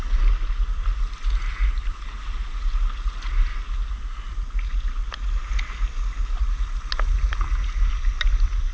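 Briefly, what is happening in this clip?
Paddle strokes and water splashing and lapping around a stand-up paddleboard, with scattered small splashes and a steady low rumble underneath.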